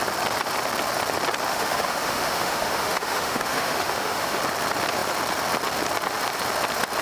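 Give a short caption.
Steady in-flight noise of an open-cockpit Stearman biplane: wind rushing over the microphone, with the radial engine's sound blended into it.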